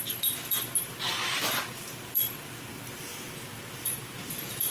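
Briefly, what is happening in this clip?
Shetland sheepdog puppy and calico kitten scuffling on a hardwood floor.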